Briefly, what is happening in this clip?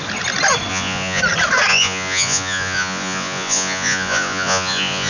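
A flock of parrots, rainbow lorikeets and crimson rosellas, keeps up a string of high chirps and screeches, with wing flaps as birds fly in and out.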